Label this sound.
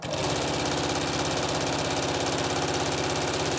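sewing machine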